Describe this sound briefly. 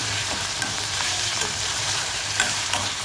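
Onions, tomatoes, dried red chillies and coconut pieces sizzling in hot oil in a stainless steel kadai while a steel spoon stirs them, scraping and clinking against the pan.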